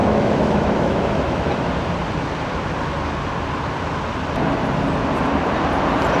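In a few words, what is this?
ambient noise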